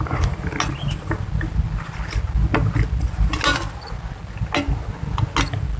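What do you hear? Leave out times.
Scattered sharp clicks from handling the camera and rifle scope over quiet outdoor background noise.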